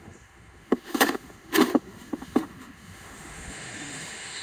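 Spade work with soil and a steel wheelbarrow: a run of short thuds and scrapes about a second in, lasting a second and a half, as shovelfuls of earth are dug and dropped into the barrow.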